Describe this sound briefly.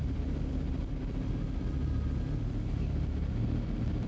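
A steady low rumble, with no speech.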